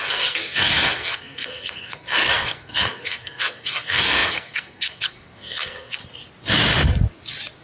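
Crumpled tissue rubbed back and forth over a desktop RAM module to clean it, giving irregular rustling wipes and small clicks, the strongest about a second in and near the end.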